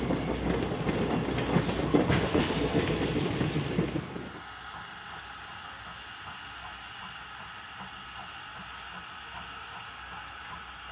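Passenger coaches rolling past close by, their wheels clicking over the rail joints. About four seconds in this gives way to the much fainter, steady sound of the steam train running at a distance.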